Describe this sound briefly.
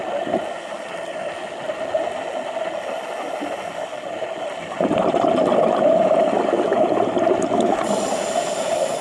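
Scuba regulator breathing heard underwater.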